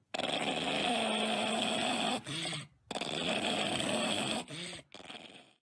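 Pug making long, drawn-out vocal sounds: two of about two seconds each, with a wavering pitch, then a shorter one near the end.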